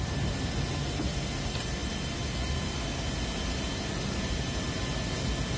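Steady roar of a C-17 transport aircraft's running machinery, heard from inside its cargo bay with the rear ramp open, with a faint high whine over it.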